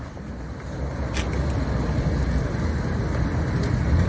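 Steady low rumble of a tractor burning fiercely, with one faint pop about one and a half seconds in. Near the end a low vehicle engine hum comes in and grows louder.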